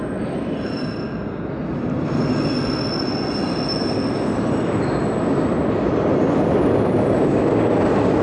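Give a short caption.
Subway train of 1980s Kawasaki B-IV cars pulling into an underground station.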